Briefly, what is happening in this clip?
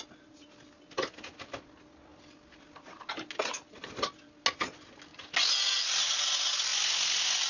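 Handheld angle grinder grinding a metal motorcycle exhaust pipe, in three long runs, each ending with the disc winding down in a falling whine. Between the runs come scattered clicks and knocks of the pipe and tool being handled.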